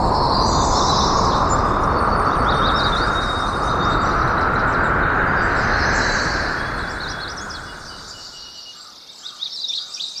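Birds chirping over a loud, even rushing noise that swells and then fades away about seven and a half seconds in, leaving the chirps alone.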